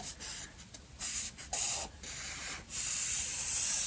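Felt-tip pen faintly scratching across paper in short strokes as it draws a line.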